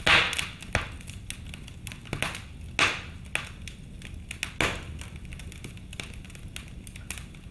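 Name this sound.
clicks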